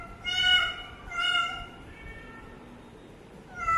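Cat meowing over and over: high-pitched meows about a second apart in the first two seconds, a fainter one after them, a pause, then another meow near the end.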